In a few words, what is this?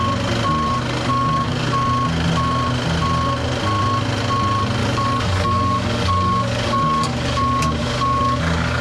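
tow tractor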